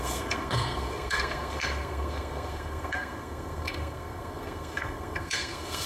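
Sharp metallic clinks of wrenches on a Toyota 3S-FE camshaft and its pulley bolt while the bolt is being worked loose. About seven irregular clinks, the loudest about a second in and again near the end.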